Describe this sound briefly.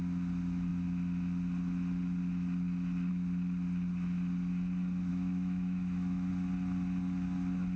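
Engine and pusher propeller of a weight-shift microlight trike running steadily at cruise in flight, a constant even-pitched drone with no change in power.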